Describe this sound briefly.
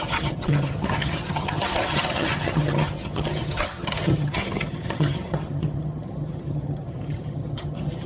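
Cardboard record mailer being worked open by hand: the heavy packing tape is scraped, picked and pulled.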